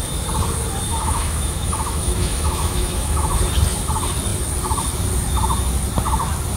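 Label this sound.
bird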